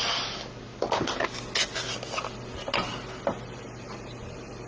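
A soft rustle, then a handful of light clicks and taps as stamping supplies (stamp, block and ink pad) are handled and set down on a craft mat. The loudest tap comes about three seconds in.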